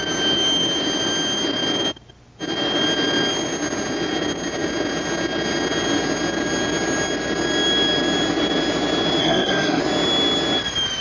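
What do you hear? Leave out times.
Simjet 1200 model jet turbine running with a steady high-pitched whine over a rushing hiss.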